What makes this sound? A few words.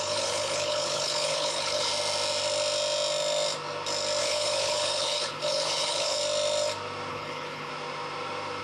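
lathe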